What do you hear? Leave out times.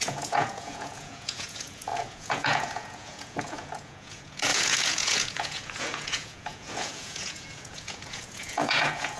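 Tarot cards being handled and shuffled by hand.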